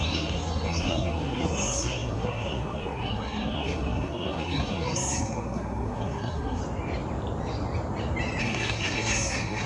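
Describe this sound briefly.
Many birds chirping and calling over a steady low background rumble.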